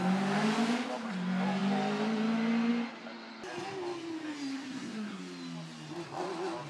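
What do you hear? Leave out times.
Single-seater racing car engines accelerating hard on a hillclimb course.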